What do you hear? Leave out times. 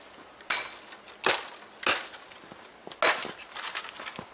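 Hand saw working in wood: scattered sharp strokes and snaps, some with a brief high metallic ring.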